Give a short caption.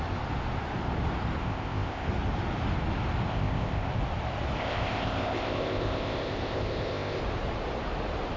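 Ocean surf washing onto a beach, a steady rushing noise, with wind buffeting the microphone.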